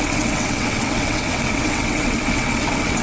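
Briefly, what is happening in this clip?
Tractor-driven corn thresher shelling corn, with the tractor's diesel engine running at a steady speed.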